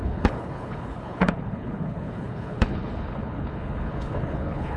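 Fireworks shells bursting almost a kilometre away: four sharp bangs, one of them doubled, over a continuous low rumble from the display.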